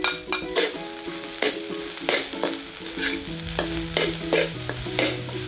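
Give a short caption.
Metal spatula scraping and clinking against a metal wok in quick repeated strokes as egg fried rice is stir-fried, over a continuous sizzle of the rice frying.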